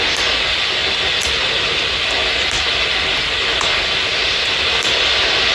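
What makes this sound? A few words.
seam ripper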